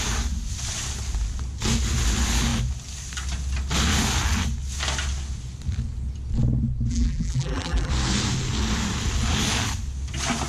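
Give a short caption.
Leaf blower running.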